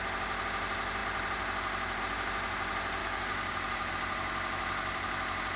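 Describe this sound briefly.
Toyota 1NZ-FE 1.5-litre inline-four engine idling steadily.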